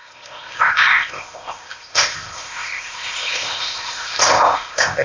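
Chopped green chillies and cabbage sizzling in hot oil in a metal pan as they are stirred with a metal slotted spatula. There are short scrapes of the spatula across the pan, a steady sizzle from about one and a half seconds in, and a sharp knock of metal on the pan near the end.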